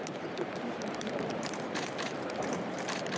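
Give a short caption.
Outdoor ambience of onlookers at a glacier as its ice arch begins to break up: a steady noise haze with faint murmuring voices and many scattered sharp clicks.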